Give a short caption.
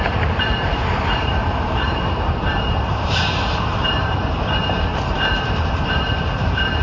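Union Pacific diesel-electric freight locomotives approaching slowly, a steady low engine rumble.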